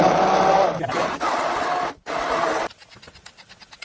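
Immersion blender running in a stainless steel pot of roasted tomato and vegetable soup, pureeing it with a steady motor whine. It breaks off briefly about two seconds in, runs again, and stops about three seconds in, leaving faint rapid ticks.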